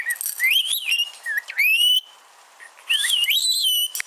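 Rainbow lorikeet whistling and chirping in quick, wavy notes that glide up and down, in two runs with a short pause a little past halfway.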